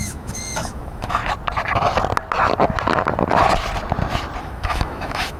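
Handling noise: fingers scraping, rubbing and knocking on the camera, in a dense run of sharp clicks in the middle. Near the start come three brief high whirs, each rising and falling in pitch.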